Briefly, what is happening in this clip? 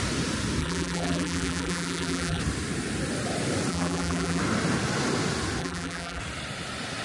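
Surf breaking and washing up on a beach.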